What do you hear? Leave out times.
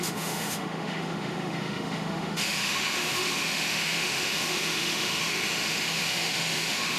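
Large circular sawmill head saw cutting through a log on the carriage: a harsh, loud sawing noise that comes in several long stretches with short breaks between, over the steady hum of the saw's drive.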